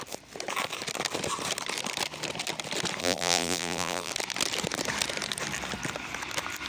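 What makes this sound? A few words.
rustling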